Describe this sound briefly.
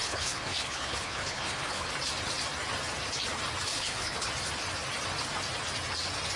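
Steady rain falling: an even hiss with many separate close drops splashing throughout.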